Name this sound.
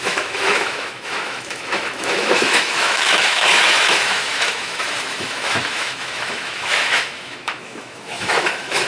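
bubble wrap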